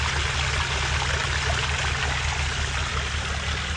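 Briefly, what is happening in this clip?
Small mountain stream trickling over sheet rock.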